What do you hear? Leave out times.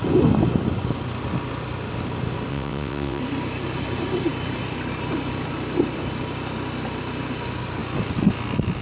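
Motorcycle engine running steadily while riding along a road, heard from on board, with a few short louder thumps along the way.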